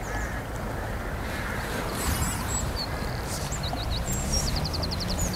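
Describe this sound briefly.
River ambience: water flowing and wind rumbling on the microphone.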